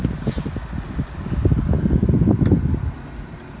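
Handling noise from a hand-held camera being moved: an irregular low rumble with soft knocks, loudest in the middle. Under it is a steady hum from the car's climate-control fan.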